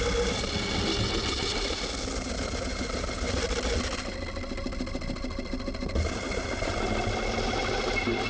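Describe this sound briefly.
Homemade noise instrument playing a steady, engine-like drone: a held mid tone over a low rumble.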